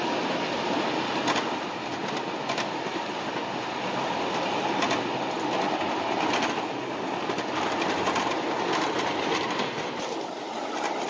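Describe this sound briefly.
Empty ridable-scale coal hopper cars rolling along a model railroad track: a steady wheel rumble with the clickety-clack of wheels over rail joints.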